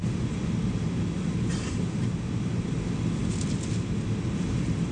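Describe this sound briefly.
Steady cabin noise inside a Boeing 737-800 in flight, heard over the wing: the even, low drone of its CFM56 engines and the airflow, with a few faint clicks.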